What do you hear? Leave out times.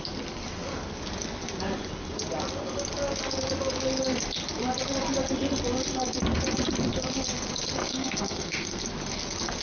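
Battered egg-and-tomato pakoras deep-frying in hot oil in a metal kadai.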